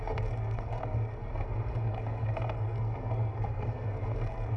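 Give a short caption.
Bicycle rolling along a wet paved path, heard through a handlebar-mounted camera: a steady low rumble of road vibration with constant small clicks and rattles from the handlebar mount.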